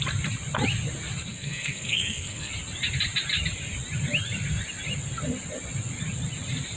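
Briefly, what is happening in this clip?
Swamp-side outdoor ambience: a steady high-pitched insect drone with many short, scattered bird chirps. A few faint clicks or rustles come now and then.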